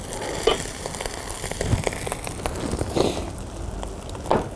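Fried rice sizzling faintly in a hot wok, the sizzle fading out after about three seconds, with a small knock about a second in. Near the end comes a sharp clink of a ceramic bowl knocking against a plate, the loudest sound.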